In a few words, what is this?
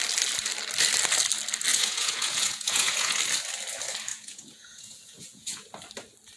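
plastic packaging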